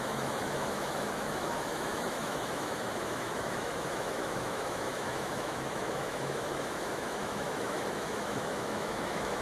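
Fast river rapids: a steady, unbroken rush of whitewater over rocks and a low weir.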